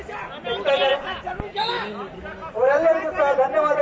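Speech: men talking over a background of crowd chatter.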